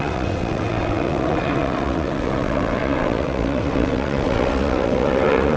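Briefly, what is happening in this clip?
Jet noise of an Embraer 195 airliner climbing out after takeoff, its two General Electric CF34 turbofans making a steady rushing noise that grows gradually louder.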